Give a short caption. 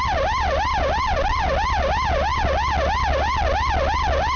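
Ambulance siren heard from inside the ambulance while it drives.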